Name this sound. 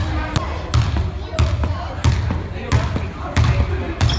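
basketball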